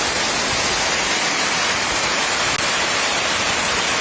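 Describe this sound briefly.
Torrential rain and rushing floodwater, a loud steady hiss of water.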